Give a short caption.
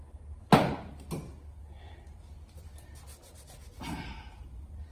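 Cloth shop rag rubbing over the exhaust-port face of a cast-iron engine cylinder head.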